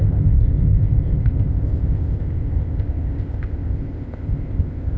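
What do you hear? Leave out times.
Car cabin noise while driving slowly: a low, steady rumble of engine and tyres on block-paved streets.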